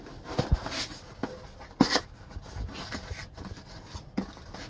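Cardboard and foam packaging being handled: rubbing and scraping with scattered light knocks and clicks, the loudest about two seconds in.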